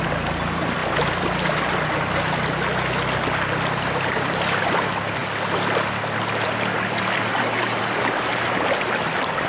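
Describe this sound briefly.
Shallow river running over rocks.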